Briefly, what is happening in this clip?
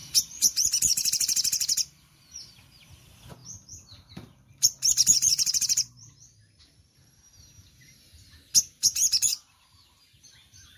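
Male olive-backed sunbird singing.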